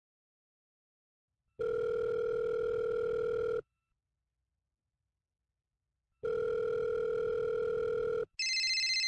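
Telephone ringing tones from a phone call: two long steady tones of about two seconds each, a few seconds apart, then a shrill, trilling phone ring starts near the end.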